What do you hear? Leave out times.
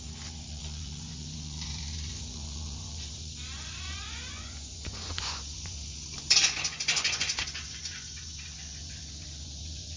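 Cicadas buzzing steadily in a high, continuous drone over a steady low hum.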